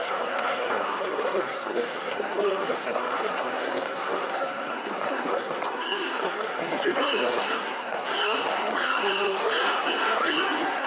tondatei.de: boulogne, einkaufstraße, akkordeonspieler
Boulogne, France, 30 December 2010, ~17:00